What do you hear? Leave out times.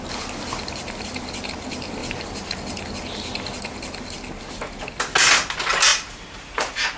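Metal door lever and latch clicking as a wooden door is opened.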